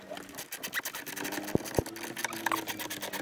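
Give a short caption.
Ratchet wrench clicking and scraping in quick strokes as a mounting bolt is tightened.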